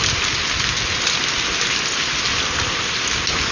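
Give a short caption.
Footsteps crunching on a dry, leaf-strewn forest path over a steady hiss.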